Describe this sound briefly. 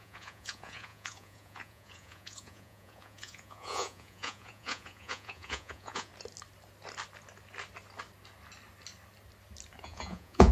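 A person eating a meal.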